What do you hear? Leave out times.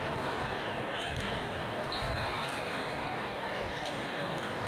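A basketball bouncing a few times on a hardwood gym court, over a steady din of voices echoing in the hall.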